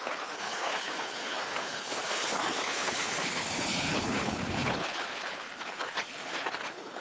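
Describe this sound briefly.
Airbus A320's jet engines spooling up for takeoff: a rising whine over a steady rush of jet noise, with jet blast buffeting the microphone.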